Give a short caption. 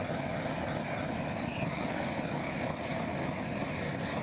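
Handheld butane blowtorch flame burning with a steady, loud hiss while it browns shredded cheese on lobster halves.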